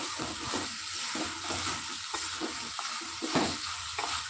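A tomato, onion and green-chilli masala sizzling in oil in a metal pan, stirred with a wooden spatula that scrapes the pan in repeated strokes. One scrape about three and a half seconds in is louder than the rest.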